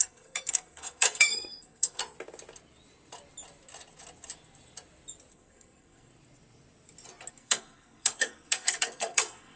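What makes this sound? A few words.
hand tools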